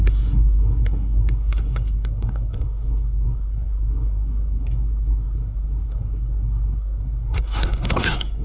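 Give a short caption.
Car engine idling, heard inside the cabin as a steady low hum.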